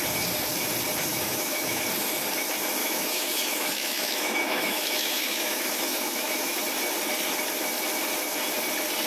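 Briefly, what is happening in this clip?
Sandpaper pressed against the clutch friction face of an engine flywheel as it spins in a lathe, a steady rasping hiss with the lathe running underneath. It is smoothing the freshly machined face.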